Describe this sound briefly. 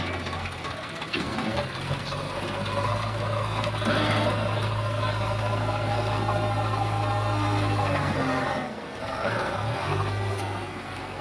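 JCB 3DX backhoe loader's diesel engine running under work, a steady low drone as it pushes into the soil heap and carries a load in its raised front bucket.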